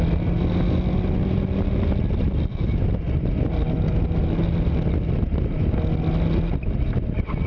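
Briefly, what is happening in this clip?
Locost (Lotus Seven-style) kit car's engine, heard from the open cockpit at speed. The revs climb and drop back again and again through the gears and corners.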